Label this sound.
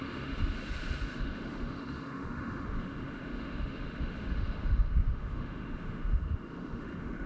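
boat motor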